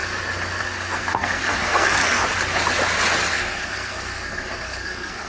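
Vehicle driving along a rough dirt road: a steady low engine hum under road noise, with a sharp knock about one and a half seconds in and a louder stretch of rough road noise for about two seconds after it.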